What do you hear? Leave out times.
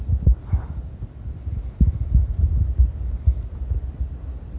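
Low rumble on a handheld camera's microphone, broken by irregular soft thumps of handling noise.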